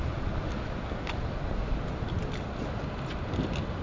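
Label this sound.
city noise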